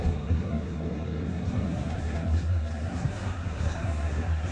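Luas Class 3000 tram running along the line, heard from inside the passenger saloon: a steady low rumble from the running gear on the rails. A faint hum rises slightly in pitch and fades out about one and a half seconds in.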